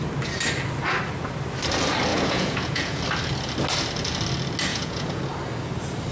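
A Bengal cat's claws hooking and scratching at a sliding screen door, the light screen frame clicking and rattling in its track and sliding open with a short scraping rush. There are a few sharp clicks, with the scrape about one and a half seconds in.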